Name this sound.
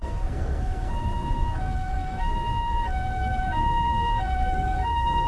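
ambulance siren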